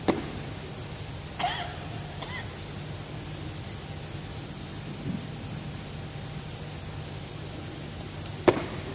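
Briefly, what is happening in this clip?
Steady low background hum with scattered sharp knocks and clicks.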